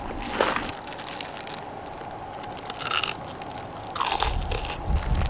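Crunchy bites of crispy-battered fried chicken, with chewing: about four crisp crunches, spaced irregularly with a quieter stretch in the middle.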